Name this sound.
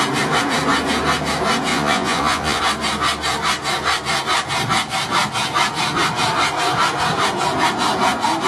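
power drill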